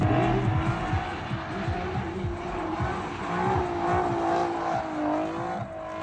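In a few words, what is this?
tire squeal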